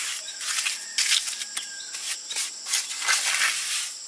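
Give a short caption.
Steady high-pitched insect chorus.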